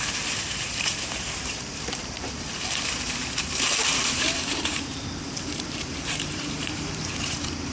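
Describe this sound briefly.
Dry leaf litter crackling and rustling as monkeys move and scuffle over it.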